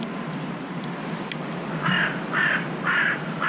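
A crow cawing: a run of four harsh caws about two a second, starting about two seconds in. A faint click shortly before it.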